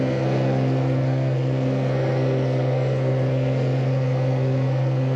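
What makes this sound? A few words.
aircraft engine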